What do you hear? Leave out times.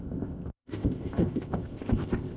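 Small waves lapping and slapping against a drifting jet ski's hull in irregular little knocks and splashes, over a low rumble of wind on the microphone.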